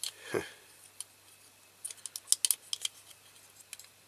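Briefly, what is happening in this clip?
Steel pliers clicking and tapping against a diecast metal toy tractor as its bent steering column is gripped and worked straight. The clicks come in scattered ones and twos.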